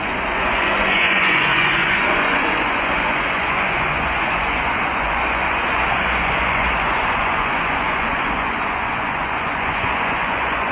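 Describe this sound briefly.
Street traffic.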